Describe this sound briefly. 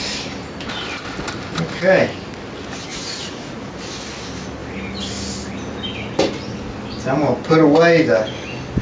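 Steel drawknife blade rubbed back and forth on a wet 800-grit waterstone.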